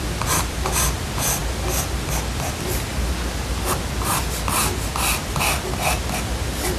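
Pencil scratching faintly across mixed media sketchbook paper, sketching an egg outline in short strokes, about two a second.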